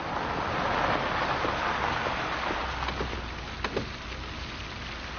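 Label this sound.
car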